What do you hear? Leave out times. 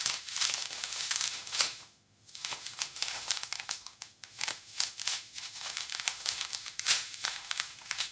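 Small clear plastic zip bags of diamond painting drills crinkling as they are handled and squeezed, in quick irregular crackles.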